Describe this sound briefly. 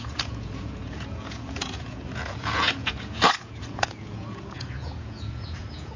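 Banana blossom bracts being peeled off by hand: a few crisp snapping and tearing sounds.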